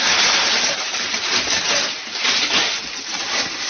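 Packing material (crinkly paper and plastic wrap) rustling and crackling as hands dig through it and pull it out of a cardboard box, in irregular surges.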